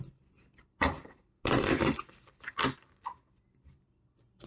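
Tarot cards being shuffled and handled: several short papery rustles and slaps, the longest and loudest about two seconds in.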